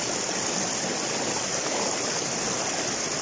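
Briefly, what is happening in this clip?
River water rushing and splashing over boulders in a small cascade, a steady rushing.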